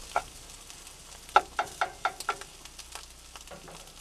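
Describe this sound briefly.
Cooking in a pan.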